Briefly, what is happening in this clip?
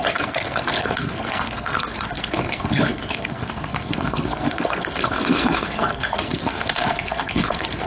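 Several dogs eating raw chicken from stainless steel bowls: wet chewing and licking broken by sharp, irregular crunches and clicks.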